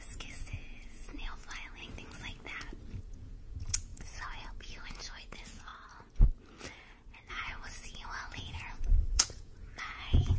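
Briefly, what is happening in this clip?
A woman whispering softly.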